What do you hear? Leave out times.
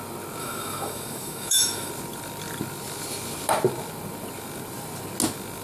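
A few short, light clinks and knocks of small hard objects being handled, about four in all.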